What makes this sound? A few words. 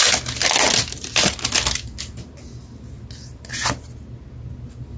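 booster pack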